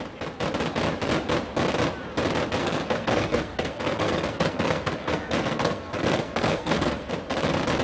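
Aerial fireworks bursting in quick succession: a dense, unbroken run of bangs and crackles, several a second.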